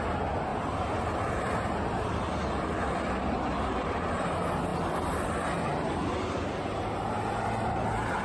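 A motorcade of Land Rover SUVs, including a police Range Rover, driving past one after another, with steady tyre and engine noise.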